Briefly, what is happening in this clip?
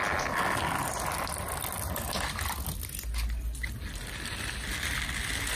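Small plastic toy vehicles pushed by hand along a wet concrete track, their wheels rolling and scraping in a steady rough noise.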